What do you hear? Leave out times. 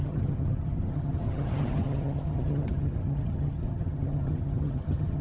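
Wind buffeting the microphone of a vehicle driving on a dirt road, a steady low rumble.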